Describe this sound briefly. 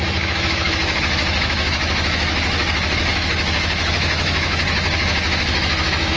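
Band sawmill running, its blade cutting lengthwise through a large wooden slab: a steady low machine hum under a constant noisy sawing sound.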